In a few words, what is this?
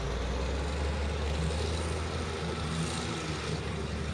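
truck engine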